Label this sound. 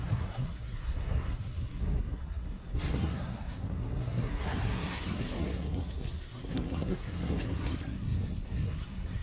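wind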